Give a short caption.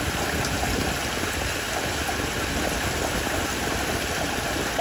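Steady hiss of rain falling on leaves.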